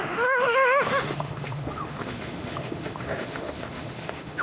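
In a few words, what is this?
puppy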